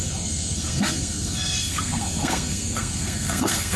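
A boxer dog giving three short, low barks, spaced a second or more apart, the last the loudest.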